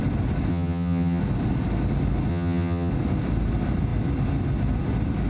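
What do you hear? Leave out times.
Steady cabin noise inside a Boeing 737-900ER descending on approach: the rush of airflow and the drone of its CFM56-7B turbofan engines, with a thin, steady high whine over the top.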